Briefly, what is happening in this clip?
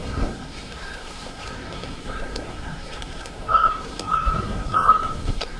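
Chickens calling.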